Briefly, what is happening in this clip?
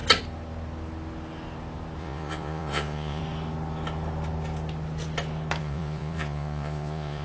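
Hand tools and metal parts clinking in a car's engine bay as a mechanic works: a handful of sharp clinks.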